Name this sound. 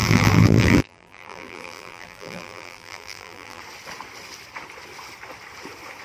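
water splashing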